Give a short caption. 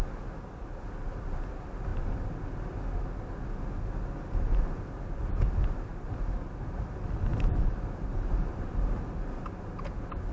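Car driving, with a steady low road and engine rumble.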